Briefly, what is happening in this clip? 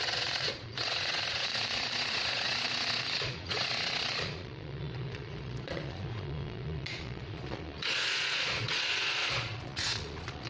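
Ryobi BD123 12 V cordless drill-driver running in about five bursts with its chuck gripped in the hand.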